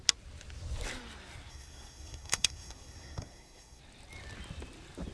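Wind rumbling on the microphone, with a sharp click near the start, a brief swish about half a second in, and a quick double click a little later, the sounds of casting a rod and reel from a kayak.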